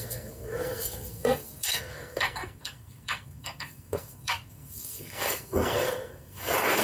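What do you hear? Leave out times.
Scattered sharp clicks and knocks with rustling between them: a wrench and a plastic oil drain pan being handled under a car as the engine's oil drain plug is worked loose during an oil change.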